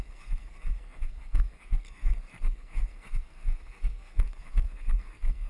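Running footfalls on a dirt trail, heard as an even rhythm of dull thuds, about three a second, jolting the body-worn camera.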